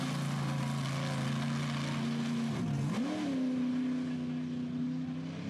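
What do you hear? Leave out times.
Mega truck engine running hard under load.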